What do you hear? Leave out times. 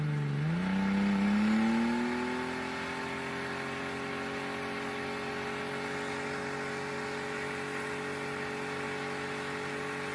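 Car engine revving hard during a burnout, its wheels spinning in clouds of tyre smoke.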